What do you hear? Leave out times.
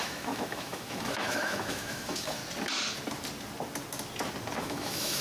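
Gloved hands working a plastic fuel-line quick-connect fitting: scattered rustling and small plastic clicks.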